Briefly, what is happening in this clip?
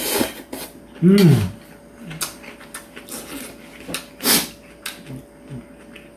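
A man slurping ramyeon noodles and chewing them with wet mouth smacks, with sharp intakes through the noodles at several points.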